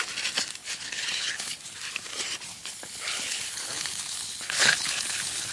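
Paper plates rustling and crinkling as they are handled as makeshift pot holders, with scattered light clicks and one sharper knock about four and a half seconds in.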